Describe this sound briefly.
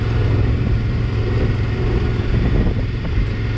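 Yamaha Ténéré 700's 689 cc parallel-twin engine running steadily at low road speed, heard from on the bike, with a few brief gusts of noise later on.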